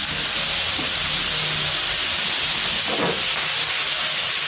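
Chicken pieces sizzling steadily in hot oil in a non-stick frying pan as they brown, with one brief louder sound about three seconds in.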